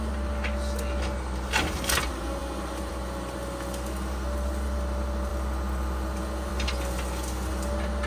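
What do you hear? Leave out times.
Cat 306 mini excavator's diesel engine running steadily under load, heard from inside the cab, with a steady whine over the engine drone. A few sharp knocks and clatters break through.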